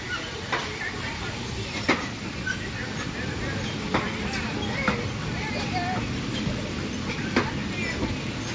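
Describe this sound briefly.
Electric bumper cars running with a steady hum and hiss and scattered clicks and knocks.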